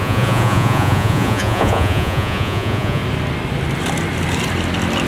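Steady low rumble of motor traffic on the street, without pause.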